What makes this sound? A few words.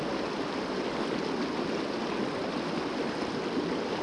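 river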